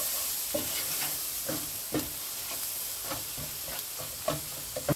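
Onion and spice masala sizzling in mustard oil in a pan while a spatula stirs it, the spatula knocking and scraping the pan about twice a second over the steady frying hiss.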